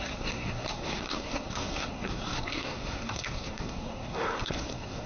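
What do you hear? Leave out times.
Close-miked eating of red rice and cashew curry: quiet chewing with many short, sharp crunches and mouth clicks.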